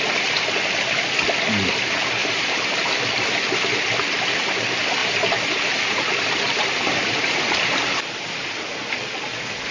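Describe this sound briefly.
Steady rush of a flowing stream.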